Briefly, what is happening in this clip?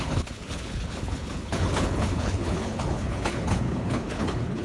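Passenger train of PT Inka-built coaches rolling past at speed, its wheels clattering on the rails in a continuous rumble.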